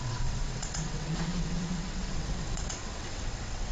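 Computer mouse button double-clicked twice, two quick clicks about a second in and two more near the three-second mark, over a faint low hum.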